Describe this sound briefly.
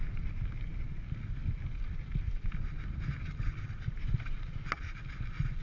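Mountain bike ridden along a dirt singletrack, heard from on the bike: a steady rumble of tyres on dirt and air over the microphone.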